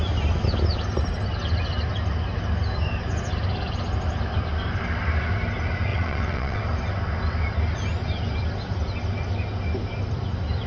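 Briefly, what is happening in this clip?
Outdoor morning birdsong: many birds chirping and calling at once, over a steady low rumble.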